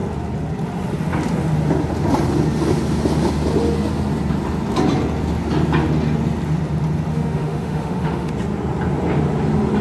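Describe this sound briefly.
Diesel engine of a Volvo long-reach excavator running under load while it digs and swings its arm. Its note strengthens and eases as the arm works, with a few sharp knocks along the way.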